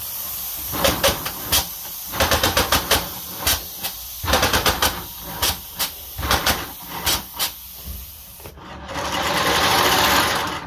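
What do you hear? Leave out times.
3D-printed opposed-piston engine running on compressed air from a 2-litre bottle: air hissing with rapid, irregular plastic clacking from the pistons and gears as it pulls on a load it cannot lift.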